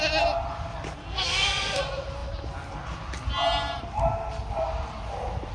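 An animal bleating: several short calls with a quivering, wavering pitch, a second or two apart.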